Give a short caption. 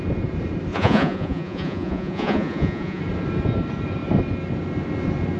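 Scrap-handling machine's engine and hydraulics running steadily while an orange-peel grapple pushes scrap steel down into a trailer.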